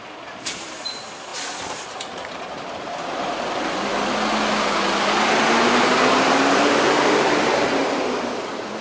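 A heavy vehicle drives past on the street. Its noise swells from about three seconds in, is loudest in the middle and fades near the end, while its engine note rises as it speeds up. A few sharp clicks come in the first two seconds.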